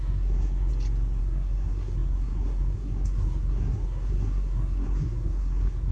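Semi-truck's diesel engine idling steadily, heard from inside the cab, with a few faint clicks of a plastic fork in a foam takeout box.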